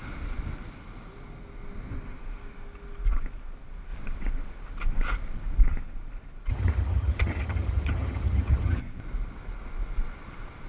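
Surf washing over shoreline rocks with wind buffeting the microphone, broken by several sharp knocks and bumps.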